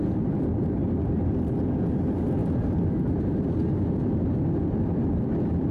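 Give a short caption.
Steady cabin noise inside an Airbus A320 during descent, heard from a window seat over the wing: an even, low rush of jet engines and airflow.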